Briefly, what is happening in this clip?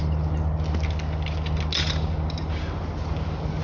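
A steady low hum runs throughout, with about five short, sharp clicks or snaps spread through it.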